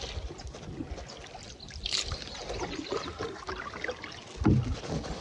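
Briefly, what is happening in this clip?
Canoe paddle strokes: soft recurring swishes and drips of the paddle through calm water, with two sharp knocks of the paddle against the canoe.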